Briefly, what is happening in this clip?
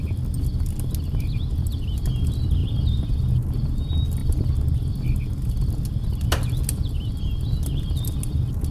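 Campfire crackling over a steady low rush of flame.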